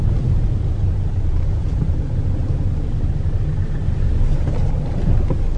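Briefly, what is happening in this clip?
Car driving, heard from inside its cabin.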